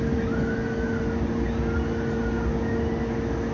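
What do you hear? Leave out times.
Hong Kong Light Rail Phase III train running, with a low rumble and a steady two-note hum.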